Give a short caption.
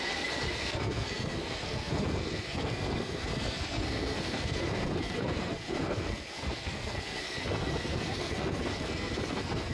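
Hurricane-force wind and driving rain buffeting the microphone, a continuous rushing noise that swells and eases with the gusts.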